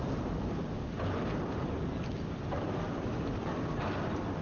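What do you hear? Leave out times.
FS E.428 electric locomotive rolling slowly past with a loud, steady rumble.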